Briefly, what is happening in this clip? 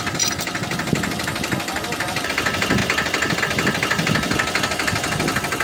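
Farmtrac 45 Smart tractor's three-cylinder diesel engine idling steadily, with a quick, even beat of firing pulses.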